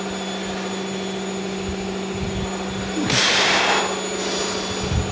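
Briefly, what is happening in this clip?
A steady low hum.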